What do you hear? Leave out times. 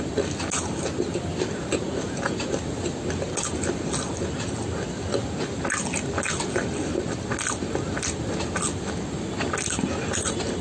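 A person chewing fried muli ki kachori (radish-stuffed fried pastry), giving irregular crisp crunches and mouth clicks.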